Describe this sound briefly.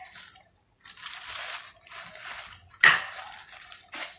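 Vegetables being cut by hand on a wooden cutting board: about six sharp cracks, irregularly spaced, with softer plastic-bag rustling between them.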